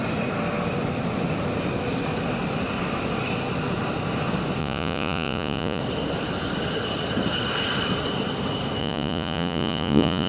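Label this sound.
boat engine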